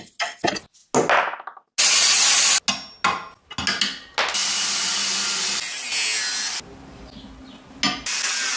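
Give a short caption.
An angle grinder cutting a steel bracket, heard in quick edited cuts: several stretches of steady hissing grinding.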